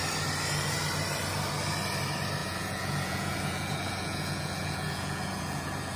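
Diesel tractor engines running hard under full load as a Sonalika tractor pulls against a second tractor in a tug-of-war, a steady, heavy engine note that dies away near the end.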